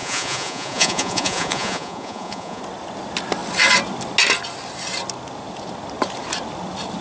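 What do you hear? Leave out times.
Steel cookpot and utensils knocking and clinking irregularly, with a wooden spoon stirring chunks of beef in the metal pot.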